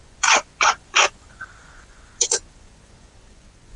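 Short sharp clicks at a computer: three single clicks about a third of a second apart, then a quick double click about a second later, with near silence between.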